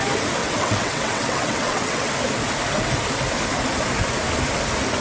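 Stream water flowing and splashing between large boulders: a steady rushing.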